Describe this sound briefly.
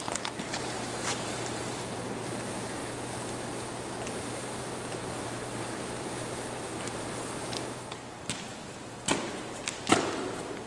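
Steady room noise with a low hum in a gym, broken by a few sharp taps of feet landing on the floor during the drills.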